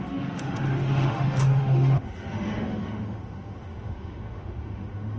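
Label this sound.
engine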